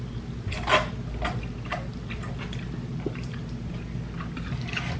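A person chewing a mouthful of birria ramen noodles: soft wet smacks and clicks, roughly one a second, the strongest about a second in, over a steady low hum.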